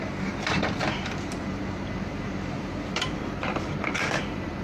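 A few sharp clicks and knocks from handling a clock circuit board and an analog multimeter, with a quick cluster of clicks near the end as the meter's rotary range switch is turned. A steady low hum runs underneath.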